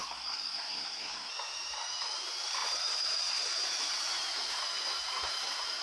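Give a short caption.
Electric motor and gearbox of a radio-controlled truck whining as it drives, the high whine rising and falling in pitch with its speed.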